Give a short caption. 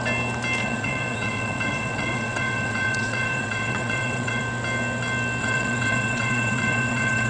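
Norfolk Southern intermodal train led by two GE Dash 9-40CW diesel locomotives approaching, a steady low rumble.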